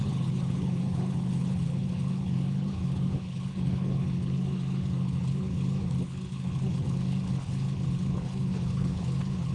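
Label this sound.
engine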